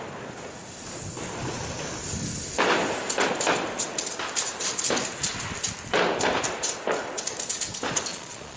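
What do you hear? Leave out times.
Small consumer firework fountains spraying sparks.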